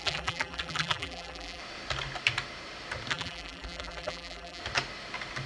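Typing on a computer keyboard: short bursts of keystrokes separated by brief pauses.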